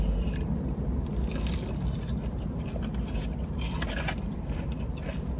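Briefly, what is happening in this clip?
Wet chewing and mouth sounds of people eating fried Korean corn dogs, short irregular smacks over a low steady hum.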